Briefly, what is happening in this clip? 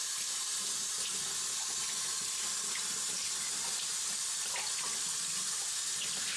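Tap water running steadily into a sink, splashing over and through an aluminium spray-gun paint cup as the water-based primer is rinsed out, with a few faint clicks.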